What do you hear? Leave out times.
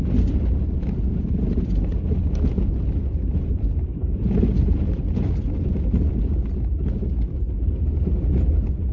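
Car driving on a gravel road: a steady low rumble of tyres and engine, with scattered knocks and rattles from the rough surface.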